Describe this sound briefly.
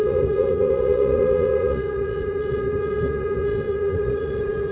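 Car horns held down in long continuous blasts: one steady horn sounding almost throughout.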